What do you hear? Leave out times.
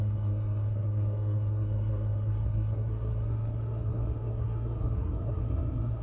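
Piston engine and propeller of a single-engine light aircraft heard from inside the cockpit, droning steadily on approach.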